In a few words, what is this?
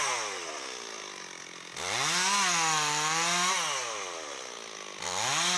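chainsaw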